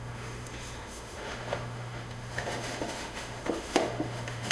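Light clicks and rustles of hands handling a plastic oil filter housing cap while a new O-ring is seated in its groove, scattered over a steady low hum.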